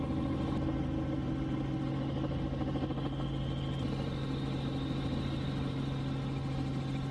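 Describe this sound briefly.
Helicopter cabin noise in steady flight: the unbroken drone of the engine and rotor, a strong low hum with a stack of steady higher tones above it.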